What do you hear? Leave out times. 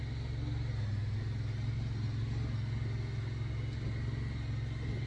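Engine of an open-cab side-by-side utility vehicle running, a steady low drone heard from the seat.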